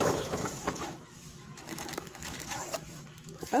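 Booster packs being pulled out of a cardboard Elite Trainer Box: foil wrappers and cardboard scraping and rustling in several short bursts.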